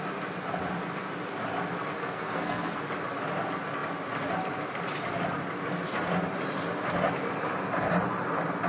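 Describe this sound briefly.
Horizontal milling machine running, its arbor-mounted gear cutter cutting teeth into a steel gear blank. A steady machine hum.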